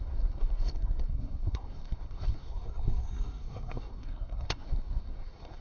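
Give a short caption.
Gusty wind rumbling on the microphone over choppy water lapping at a bass boat's hull, with a few sharp clicks.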